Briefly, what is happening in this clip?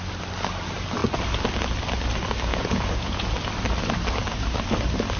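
Rain falling, a dense patter of many small drops, over a steady low hum.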